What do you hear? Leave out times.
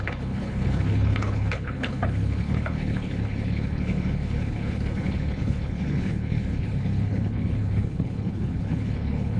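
Caterpillar 302.7D CR mini excavator's diesel engine running steadily as the boom, bucket and upper structure are worked and swung.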